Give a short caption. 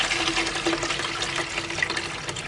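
Radiator flush water pouring from a hose into a partly filled bucket, splashing and gurgling.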